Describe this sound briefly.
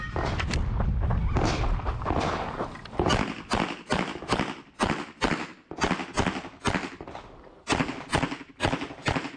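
Glock 34 9mm pistol firing fast strings of shots on a practical-shooting stage, dozens of rounds in quick pairs and runs.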